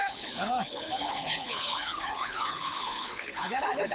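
Boys' voices calling and chattering over a kabaddi raid, with a raider's rapid, repeated chanting rising near the start and again near the end.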